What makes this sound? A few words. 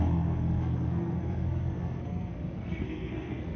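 car engine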